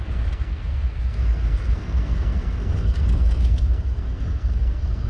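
Steady low rumble and road noise of a vehicle driving on a dirt track, heard from inside the cabin, with a few light rattles about three seconds in.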